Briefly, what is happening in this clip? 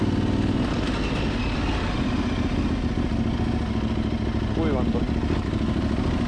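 Motorcycle engine running steadily under way at moderate speed, heard from on the bike, its pitch rising and falling a little with the throttle, over a constant rush of wind and tyre noise on a dirt track.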